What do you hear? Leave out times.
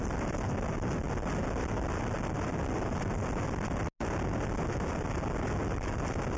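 Wind rushing over the microphone of a camera on a motorcycle moving at road speed, a loud, steady roar that swamps the engine and the tyres on the wet road.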